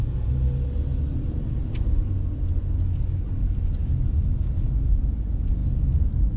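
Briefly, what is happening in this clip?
Car driving along, a steady low rumble of engine and road noise.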